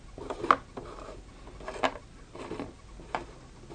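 Light plastic clicks and knocks from handling a toy tugboat's crane arm, about five sharp clicks spaced irregularly a second or so apart, with faint rustling between them.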